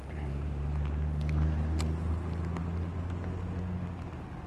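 Low, steady motor hum that swells about half a second in and fades away near the end, over a faint hiss of light rain on the water.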